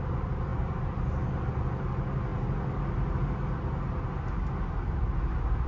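BMW X5 V8 engine and road noise heard from inside the cabin while driving, a steady low hum and rumble that grows a little louder near the end. The automatic gearbox is held in third gear in limp mode, and the tyres are slightly out of round from standing.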